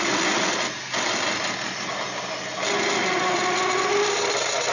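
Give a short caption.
Manual metal lathe running.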